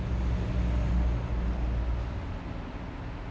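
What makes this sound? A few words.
vehicle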